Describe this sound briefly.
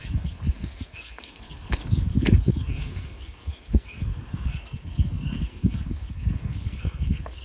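Fresh green herb leaves being picked and snapped off their stems by hand: scattered crisp crunches and rustles, with intermittent low rumbles.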